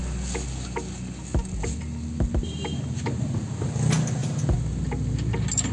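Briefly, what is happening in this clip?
Wrench clinking and knocking against steel as the power-steering rack and pinion's mounting bolts are fitted and tightened under the pickup, in scattered sharp clicks over a steady low hum.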